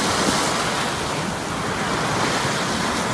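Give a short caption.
Sea surf washing over a rocky shore, with wind buffeting the microphone: a steady rushing noise.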